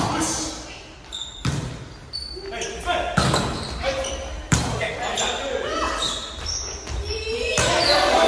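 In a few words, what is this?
volleyball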